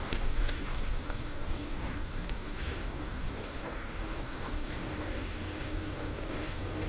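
Small creek running and trickling, with faint scattered ticks, and a low rumble on the microphone at the start.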